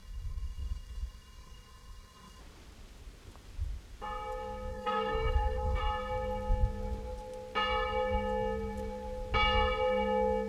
Soundscapes > Urban
250830 11h59 Gergueil Bells from West
Subject : Recording the church bells Date YMD : 2025 August 30 Around 11h59 Location : Gergueil 21410 Bourgogne-Franche-Comté Côte-d'Or France. Sennheiser MKE600 with stock windcover. P48, no filter. A manfroto monopod was used. Weather : A little windy more than the wind-cover could handle. Processing : Trimmed and normalised in Audacity. Notes : I had my back to the south trying to use my body as a windshield. My grandmother on her death-bed, a bit confused wanted me to record the bells facing to the east as the bells "project to the est". I obliged so headed west, to record to the east.
Cote-dor, country-side, Tascam, mke600, France, FR-AV2, Hypercardioid, bell, rural, ring, 21410, Gergueil, mke-600, church, field-recording, ambience, shotgun-mic, Bells